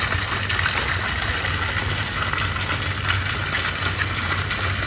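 A steady, low, engine-like hum under an even hiss.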